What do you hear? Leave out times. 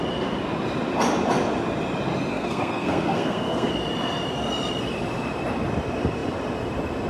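R160 New York City subway train running along the track.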